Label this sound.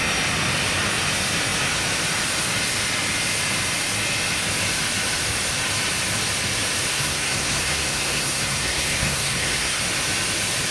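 steam whistle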